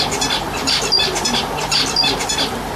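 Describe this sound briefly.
Small animal chirping.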